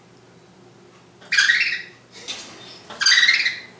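African grey parrot giving two loud, harsh squawks about a second and a half apart, with a fainter call between them: its imitation of fighting budgies.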